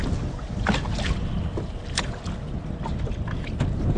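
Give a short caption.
Wind buffeting the microphone on open water, a steady low rumble, with choppy water lapping against the kayak's hull in irregular small splashes and clicks.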